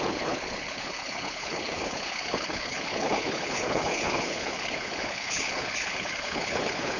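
MAN off-road trial truck's diesel engine running steadily as the truck crawls slowly over a steep dirt mound.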